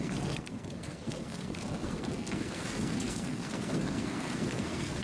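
Steady wind buffeting the microphone over open sea, with water moving around the boat beneath it.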